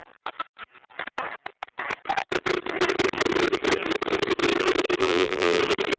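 Football stadium crowd during a penalty shootout: scattered noise builds about two seconds in to a loud, continuous roar with a steady droning note, harsh and crackling on the recording.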